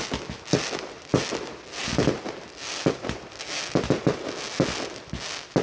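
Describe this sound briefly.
Consumer firework canister shells launching and bursting overhead.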